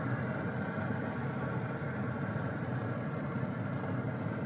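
Steady low mechanical drone, such as a fan motor running, with faint steady tones over it and no sudden sounds.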